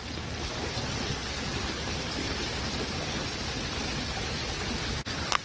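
Steady rush of creek water running. A brief knock from the phone being handled comes near the end.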